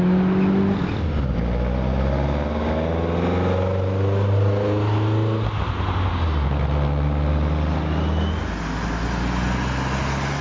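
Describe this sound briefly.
Sports cars accelerating away one after another, their engines revving up through the gears.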